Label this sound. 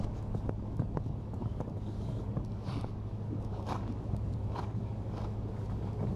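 ambient noise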